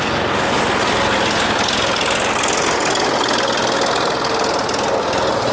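An engine running steadily with a fast, even rattle.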